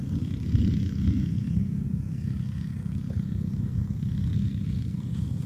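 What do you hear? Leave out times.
Wind buffeting the microphone, a low fluttering rumble.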